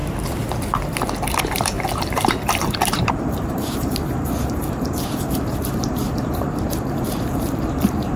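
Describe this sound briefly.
Elderly golden retriever eating a soft snack from a bowl.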